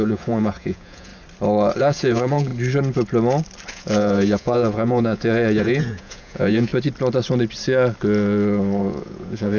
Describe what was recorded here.
Consigne de l'ONF avant martelage des parcelles 46 & 47 de la réserve naturelle du grand ventron.